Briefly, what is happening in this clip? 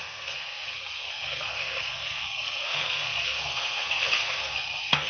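Striploin steak pieces sizzling steadily in hot oil in a frying pan.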